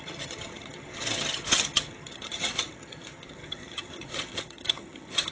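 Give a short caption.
Yellow plastic toy train on Lego wheels being pushed by hand along plastic toy track.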